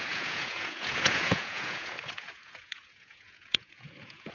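Grass and leaves rustling with handling noise, and two sharp clicks, one at the very start and one near the end. The rustling dies down about halfway through.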